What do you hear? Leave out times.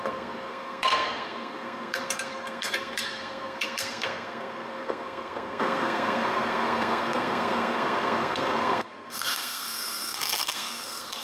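Scattered light metallic clicks and taps as steel parts are handled.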